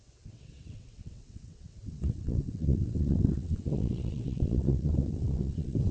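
Low, irregular rumbling and buffeting on the microphone, starting about two seconds in with a light knock and then running on loudly.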